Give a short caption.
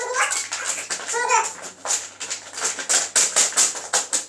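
A baby laughing.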